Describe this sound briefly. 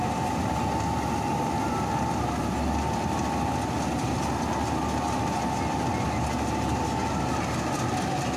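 Avtar 6500 self-propelled combine harvester running and cutting standing wheat close by: a loud, steady mechanical din of engine and threshing machinery with a thin whine over it.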